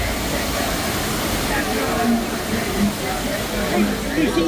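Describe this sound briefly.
Theme-park ride flash-flood effect: a heavy, steady rush of water pouring and splashing against an open-sided tram.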